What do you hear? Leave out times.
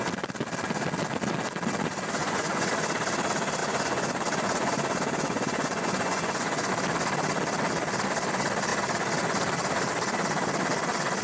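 UH-60 Black Hawk helicopter's twin turboshaft engines and rotor heard from inside the cabin: a loud, steady drone and rush.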